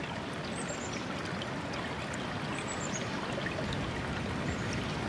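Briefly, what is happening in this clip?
Shallow rocky stream running over stones and small drops.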